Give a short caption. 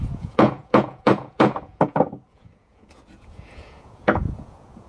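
Wooden baton knocking on the spine of a ROOT 2.0 bushcraft knife as it is driven into a round stick, in quick runs of sharp knocks with short pauses between. The blade is being batoned all around the stick to notch it, 'beaver chewing', so that the stick can be broken.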